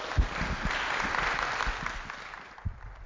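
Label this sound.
applause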